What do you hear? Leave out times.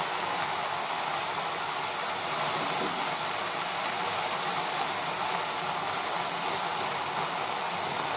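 Fresh washed tandulja (amaranth) greens sizzling in hot oil and fried garlic in a kadhai, a steady hiss that starts suddenly as the leaves go in: the water held in the leaves boiling off in the oil.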